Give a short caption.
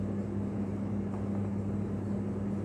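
Steady low electrical hum of kitchen machinery, with a few light clicks and taps scattered through it.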